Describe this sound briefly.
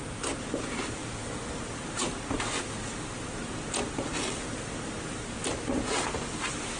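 Soft orange cloud slime being stretched, folded and pressed by hand, giving about ten faint, sharp sticky pops and crackles at irregular intervals, some in quick clusters.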